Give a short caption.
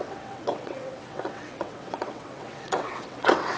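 Plastic toys on a baby walker's tray being grabbed, spun and knocked by a baby's hands: an irregular run of clicks, rattles and taps, coming in clusters.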